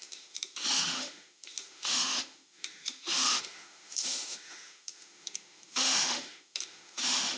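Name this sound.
chainsaw file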